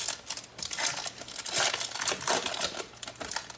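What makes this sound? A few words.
card pack wrapper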